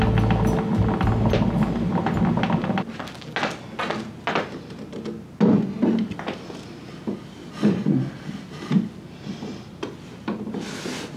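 A wooden chair being handled: several light knocks of wood, the loudest a little past halfway. Near the end a faux-fur cover rubs and rustles as it is pulled over the seat and back. Before this, a steady hum stops about three seconds in.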